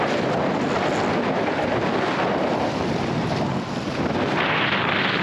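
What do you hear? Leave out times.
Wind buffeting the microphone in a steady rush over choppy sea water.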